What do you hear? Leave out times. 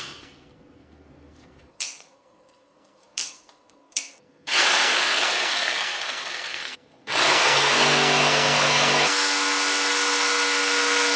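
A handful of sharp knocks and clicks from handling the jigsaw.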